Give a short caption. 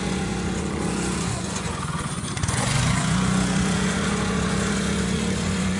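Harbor Freight Predator 212 single-cylinder four-stroke engine on a small go-kart running under load. Its revs sag and climb back again several times as the throttle is eased off and reopened.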